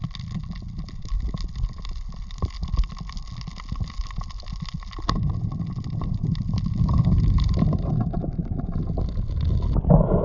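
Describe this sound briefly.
Muffled underwater noise picked up through a submerged camera's waterproof housing: water rushing, gurgling and rumbling as the diver moves with the speargun.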